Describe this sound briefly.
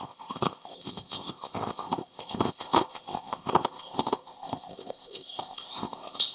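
A person biting and chewing crunchy food close to a clip-on microphone: a steady run of sharp, irregular crunches.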